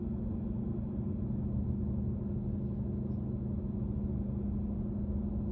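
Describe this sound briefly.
Car driving at highway speed, heard from inside the cabin: a steady low rumble of road and engine noise with a constant low hum.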